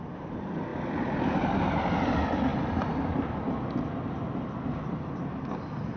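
A vehicle passing by: a noise that swells about half a second in, peaks shortly after and fades slowly away.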